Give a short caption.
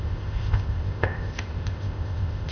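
Jute mallow (saluyot) leaves being picked off their stems by hand, giving a few faint snaps and rustles, over a steady low hum.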